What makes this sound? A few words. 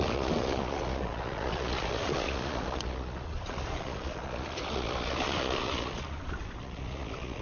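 waves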